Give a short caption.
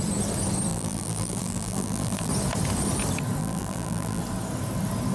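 Model steam engine of a Marten & Howes steam plant running with a fast, even beat.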